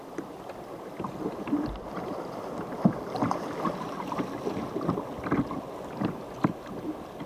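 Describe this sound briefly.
Water lapping and splashing around a sea kayak as it is paddled along, with many small, irregular splashes over a dull, steady wash of water.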